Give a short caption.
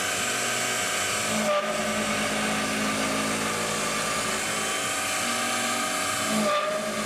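Small Syil X3 benchtop CNC mill running, its spindle driving a 6 mm end mill through a metal enclosure, with a steady hiss of coolant spray.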